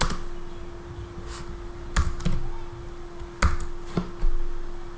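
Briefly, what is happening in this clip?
Computer keyboard typing.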